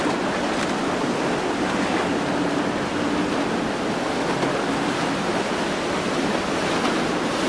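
Rough, turbulent water rushing and splashing, with the low hum of a small boat's outboard motor faintly under it.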